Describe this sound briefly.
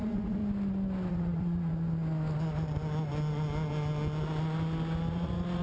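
Onboard sound of a two-stroke racing kart engine at full race pace. Its note rises through the revs on the straights and drops back into the corners several times.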